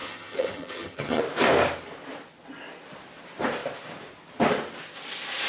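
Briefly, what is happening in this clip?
Handling noise from a cardboard rifle box and its lid: a few knocks and scrapes.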